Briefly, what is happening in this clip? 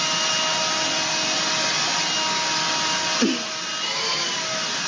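Vacuum cleaners running steadily, a constant motor hiss with a faint whine, being passed over cats' fur; the first is a cordless stick vacuum.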